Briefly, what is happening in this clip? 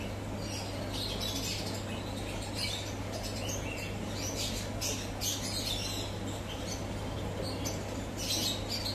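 Steady low hum of aquarium equipment, with many short, high-pitched chirps or squeaks scattered irregularly through it.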